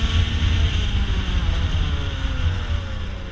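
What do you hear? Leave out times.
Kart engine running at high, steady revs.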